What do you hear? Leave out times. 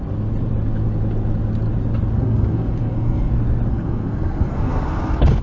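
Car cabin noise as heard from a dashcam.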